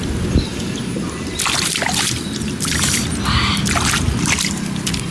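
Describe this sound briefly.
Rustling through grass and splashing in shallow muddy water while fish are caught and handled by hand, with many short scuffs and slaps over a steady low hum.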